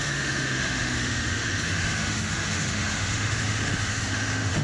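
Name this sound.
snowmobile engine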